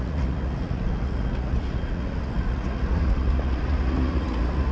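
Steady low rumble of city street traffic beside a sidewalk, with no single distinct event standing out.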